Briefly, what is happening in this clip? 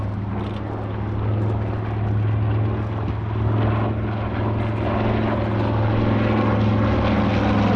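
B-25J Mitchell bomber's two Wright R-2600 radial engines and propellers on a low fly-by pass.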